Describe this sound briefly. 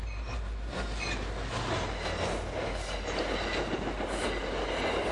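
New Jersey Transit diesel commuter train passing close by: a heavy rumble as it arrives.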